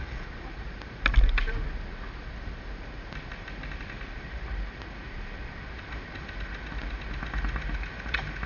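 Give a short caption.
Low outdoor rumble of wind on the camera microphone, broken by a few scattered knocks.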